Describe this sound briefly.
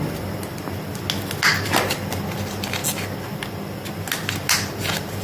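Small wet and dry cleaning-wipe sachets handled between the fingers: a few short, crisp crinkles and clicks.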